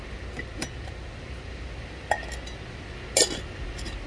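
A few light clicks and clinks, the loudest near the end, over a low steady rumble.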